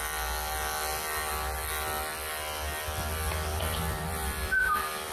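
Electric pet clippers running with a steady hum as they shave a Persian cat's matted, pelted coat. A short high note, slightly falling, sounds about four and a half seconds in.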